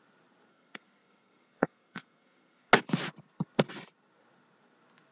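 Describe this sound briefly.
Scattered sharp clicks of a computer mouse, its buttons and scroll wheel worked while scrolling down a webpage.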